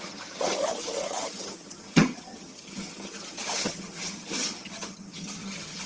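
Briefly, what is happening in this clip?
Plastic bags crinkling and cardboard packaging rustling as speakers are unpacked.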